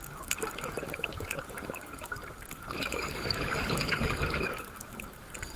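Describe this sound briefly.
Scuba diver breathing through a regulator underwater.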